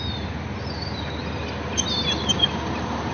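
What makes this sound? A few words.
bird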